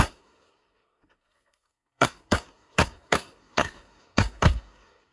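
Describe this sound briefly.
Pistol shots in rapid strings as a competitor runs a match stage.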